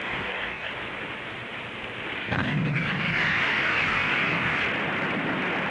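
Military weapons fire: a steady rushing noise, then a sudden loud blast about two and a half seconds in that gives way to a sustained rumbling roar.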